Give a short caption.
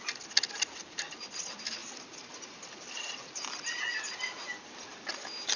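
Scattered taps, clicks and knocks of wooden speaker-box parts being handled and fitted together, with some rubbing and rustling.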